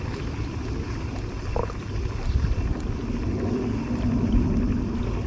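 Low rumbling wind-and-water noise aboard a small bass boat, with a low steady hum coming in about halfway through.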